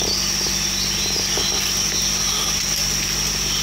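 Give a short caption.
Insects droning: a steady, even, high-pitched buzz.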